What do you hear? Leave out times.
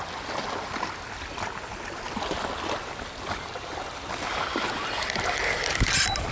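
A fishing reel cranked quickly after a hookset.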